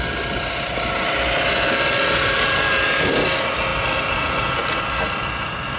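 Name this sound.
RC truck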